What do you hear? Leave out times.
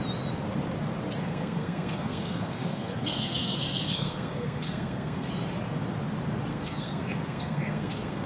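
Songbirds calling outdoors.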